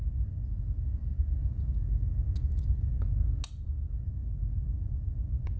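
Steady low rumble of room noise, with a few small sharp clicks from the back-layer tools of a Victorinox Cyber Tool 41 Swiss Army knife being closed and opened against their springs. The clicks fall in the middle, the sharpest a little past halfway, with one more near the end.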